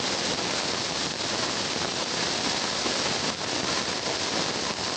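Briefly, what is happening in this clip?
Heavy rain pouring down onto a wet paved street: a loud, steady hiss.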